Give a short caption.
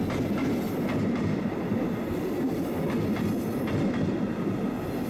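Intercity train hauled by a V43 'Szili' electric locomotive rolling past, its passenger coaches making a steady rumble with clicking wheels over rail joints and points and a few brief high wheel squeals.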